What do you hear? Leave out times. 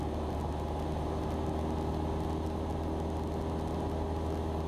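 Cessna 172's piston engine and propeller running steadily in flight, heard inside the cabin as an even, low drone.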